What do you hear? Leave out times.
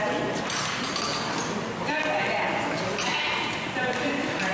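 Indistinct voices of people talking in the background of a large gym hall, with a few light knocks or clicks.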